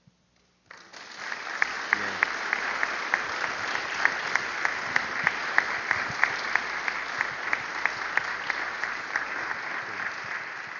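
Congregation applauding. The clapping starts about half a second in, holds steady, and dies away near the end.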